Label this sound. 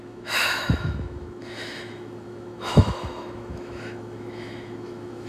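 breathing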